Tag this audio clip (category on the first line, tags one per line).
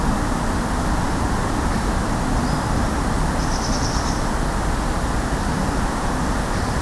Soundscapes > Nature
phenological-recording
weather-data
raspberry-pi
soundscape
sound-installation
alice-holt-forest
data-to-sound
artistic-intervention
modified-soundscape